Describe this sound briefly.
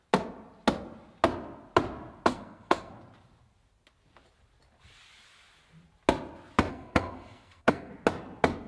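Hammer tacker stapling 30-pound roofing felt to a wall.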